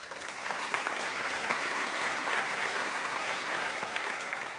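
A crowd applauding: a dense, steady patter of many hands clapping that swells up quickly, eases slightly near the end and cuts off abruptly.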